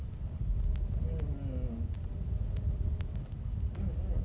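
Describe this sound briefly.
Crackly playback from a worn vinyl record of a lo-fi tape recording: a steady low rumble with scattered sharp clicks of surface noise.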